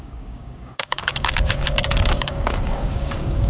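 A faint low hum, then about a second and a half in a quick run of sharp clicks like typing on a keyboard, roughly ten a second for over a second, giving way to steady background noise.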